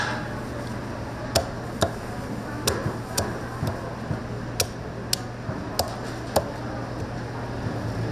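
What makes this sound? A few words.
kitchen utensils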